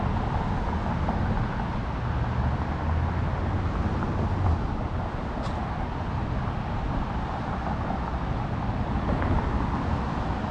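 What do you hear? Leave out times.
Street traffic: cars driving past one after another, a steady wash of engine and tyre noise.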